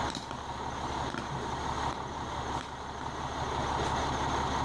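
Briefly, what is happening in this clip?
Crackling and popping from a burning house with downed live power wires arcing, over a steady engine drone. The crackles are dense early on and thin out.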